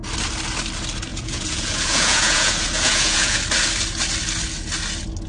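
Paper sandwich wrapper being crumpled and balled up by hand, a continuous crinkling that is loudest about two to three and a half seconds in and stops shortly before the end.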